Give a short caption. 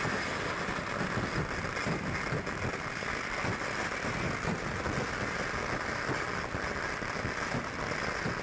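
Fireworks and firecrackers going off at ground level in a dense, continuous crackle of rapid bangs, like machine-gun fire.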